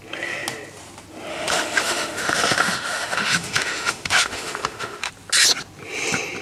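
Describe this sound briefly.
Camera handling noise: scraping and rubbing with many small clicks as the camera is picked up and moved.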